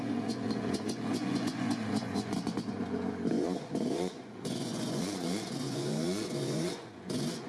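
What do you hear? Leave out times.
Suzuki LT500R Quadzilla's 500cc single-cylinder two-stroke engine, breathing through an FMF Fatty pipe and Powercore silencer, revving up and down in repeated throttle bursts as the quad slides on gravel. First heard from beside the road as it approaches.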